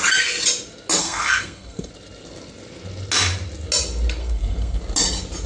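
A metal spoon scraping and clattering on a steel plate as chunks of fried jackfruit are pushed off into a pressure cooker, about five scrapes with short quiet gaps between them, over a faint sizzle.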